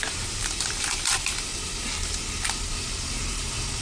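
Raw chicken pieces squelching as they are mixed and squeezed by hand with a wet spice marinade in a steel bowl: a few short, sharp squishes. A steady low hum runs underneath.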